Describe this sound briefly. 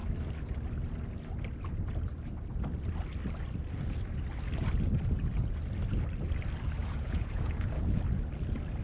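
Wind rumbling on the microphone, with water splashing and lapping against the hull of a Hobie Outback kayak under sail.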